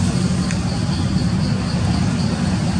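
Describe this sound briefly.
Steady low background rumble, like distant traffic.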